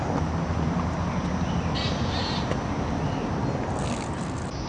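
Outdoor background hum with a crow cawing once about two seconds in; near the end, red wine poured from a glass bottle splashes onto the ground.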